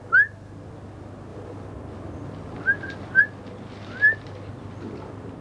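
Short rising whistled notes, each a quick upward sweep that levels off: two near the start and three more from about two and a half seconds in.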